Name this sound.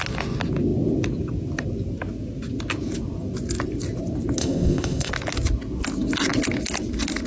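wrapper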